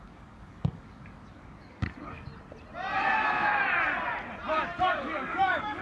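Two sharp thuds of a football being kicked on an artificial pitch, about a second apart near the start. From about halfway through, men's voices shout loudly on the pitch, with several calls overlapping.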